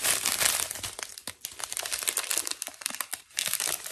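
Clear plastic packet of diamond-painting drills crinkling and crackling as it is handled and stretched. The crinkling is busiest in the first second and eases to a brief lull about three and a half seconds in before picking up again.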